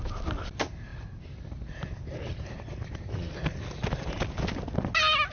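Quick footsteps and rustling through grass and brush as children run, with a sharp click about half a second in. Near the end comes one short, high-pitched cry with a wavering pitch, the loudest sound here.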